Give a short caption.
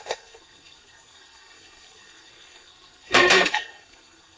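Light clicks from the plastic AeroPress being handled.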